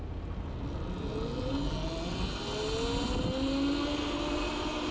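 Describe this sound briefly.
Cake Kalk& electric motorcycle running along city streets: a pitched motor whine over wind and road rumble.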